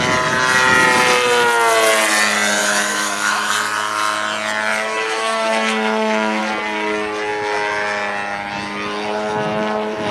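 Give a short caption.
Gasoline engine of a large RC Extra aerobatic model plane (GP 123) running hard through aerobatic manoeuvres, its pitch sweeping up and down with throttle and passes.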